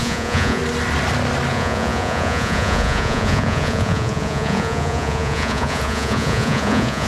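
ASV RT-120 compact track loader's diesel engine running hard under load while its Fecon forestry mulching head grinds brush and small trees, a steady heavy drone mixed with the crunch and splintering of wood being shredded.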